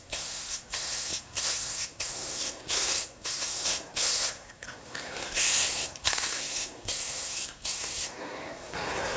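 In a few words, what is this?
spray can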